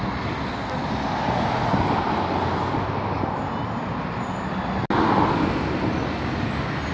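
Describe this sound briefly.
City street traffic: a steady noise of cars and vans driving past, with engine hum swelling now and then as vehicles go by.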